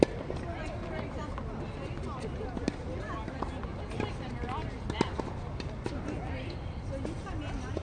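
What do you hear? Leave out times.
Tennis balls struck by rackets and bouncing on a hard court.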